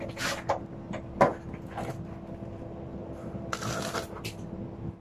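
Hands pressing and scraping potting soil around a sunflower seedling in a clay pot: scattered crumbly rustles and scrapes, busiest about four seconds in, over a faint steady hum.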